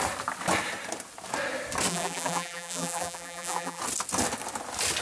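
Footsteps crunching and scuffing on loose rock and dusty gravel in a narrow rock tunnel, irregular, with the sharpest crunches about every half second to second.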